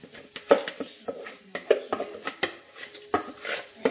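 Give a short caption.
Dry rice pouring from a plastic bowl into a metal pot, a rapid patter of grains with knocks as the bowl is shaken and tapped against the pot to get the last grains out.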